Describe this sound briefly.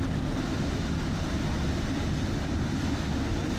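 Steady wind buffeting the microphone, with water rushing and churning in the wake of a catamaran under way.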